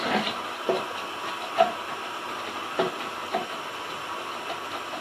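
Diced onion frying gently in oil in a non-stick pan as it is browned, with a soft steady sizzle and a handful of light, irregular taps of a wooden spoon against the pan as it is stirred.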